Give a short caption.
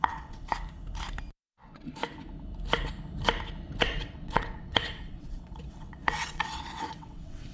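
Chef's knife chopping vegetables on a thick wooden chopping board. First come scattered cuts through red bell pepper strips.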